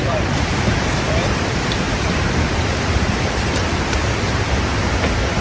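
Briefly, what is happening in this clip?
Steady, even rush of flowing water from a river and waterfall.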